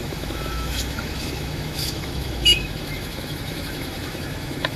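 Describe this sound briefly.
Steady low rumble of a car's engine and road noise heard inside the cabin as it creeps through slow city traffic.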